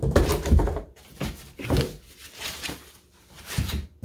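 Painted wooden step-stool parts being handled and set down, knocking against each other and the cardboard box, with rustling of the box and packing between the knocks. The heaviest thuds come in the first second, with more knocks about two seconds in and near the end.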